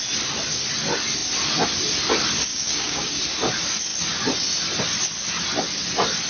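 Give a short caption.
Compressed-air paint spray gun hissing steadily as paint is sprayed in passes, cutting off briefly when the trigger is released.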